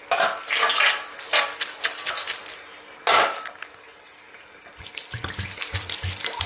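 Cooked noodles being rinsed in a stainless-steel mesh strainer over a steel bowl: water splashing and dripping through the mesh, with one sharp, loud metal clank about halfway through as the strainer is handled. In the last couple of seconds cold water is poured onto the noodles from a plastic bottle.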